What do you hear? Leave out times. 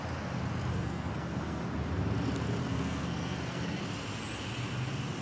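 Steady outdoor road-traffic noise, with vehicles passing and fading.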